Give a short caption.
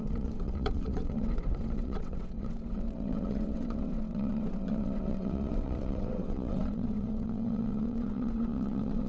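Volvo 244 rally car's four-cylinder engine, heard from inside the cabin, driven hard on a gravel stage: its note climbs and drops again and again as the driver shifts and lifts, over a steady road rumble.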